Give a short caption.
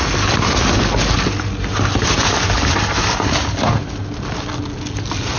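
Thin plastic bag crinkling and rustling as it is handled, with a few sharp clicks.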